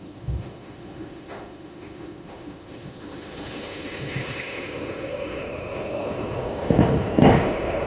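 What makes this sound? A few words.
boiling water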